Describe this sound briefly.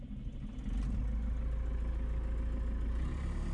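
A Trackless MT5 tractor's diesel engine, preheated by its grid heater, is started with the key.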